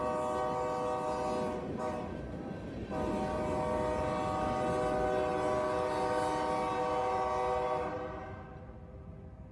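Freight locomotive air horn sounding from down the line: a long blast, a brief break about two seconds in, then a second long blast that fades away after about eight seconds. Under it, the rumble and clack of the last tank cars rolling past.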